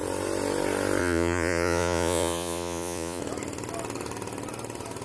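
A motor vehicle's engine running close by, growing louder about half a second in and then dropping off sharply about two and a half seconds in.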